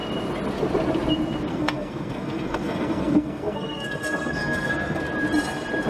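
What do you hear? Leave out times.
Articulated city tram rolling past close by on street tracks with a steady rumble of wheels on rail.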